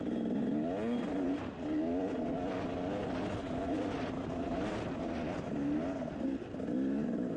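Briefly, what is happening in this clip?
Yamaha WR250F dirt bike's single-cylinder four-stroke engine being ridden along a trail.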